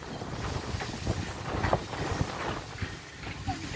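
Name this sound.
train coaches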